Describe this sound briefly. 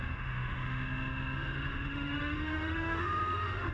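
A racing superbike's engine heard from onboard at race pace.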